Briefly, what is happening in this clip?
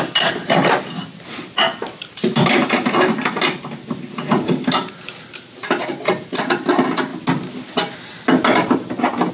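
Hand ratchet wrench clicking in short runs as the nuts on a steel antenna mounting bracket and pipe clamp are tightened, with brief pauses between runs.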